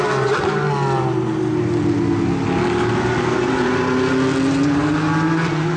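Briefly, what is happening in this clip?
Motor engines revving, their pitch sweeping up and down again and again.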